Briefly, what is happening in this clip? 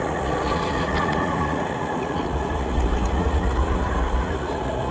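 An RC crawler's 550 brushed electric motor and gearbox whining under load, over the rough scrape and crunch of tyres on dirt and rock.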